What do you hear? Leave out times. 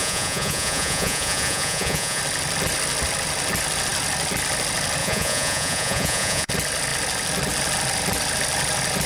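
Eachine ET1 single-cylinder gas model hit-and-miss engine running, a steady rapid mechanical clatter.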